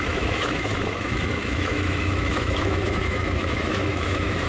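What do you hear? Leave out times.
Dirt bike being ridden along a rocky trail: its engine runs continuously under the steady noise of the bike jolting over rough ground.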